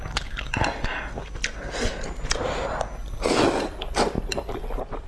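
A person slurping thin noodles and chewing wetly, with many small mouth clicks, picked up close by a clip-on microphone; the longest, loudest slurp comes about three and a half seconds in.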